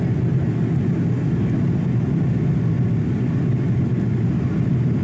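Steady cabin noise inside a Boeing 787-8 airliner during its descent to land: an even, low rumble of the engines and airflow.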